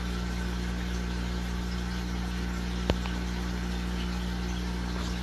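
Aquarium air pump humming steadily while an air stone bubbles in the tank, with one small click about two and a half seconds in.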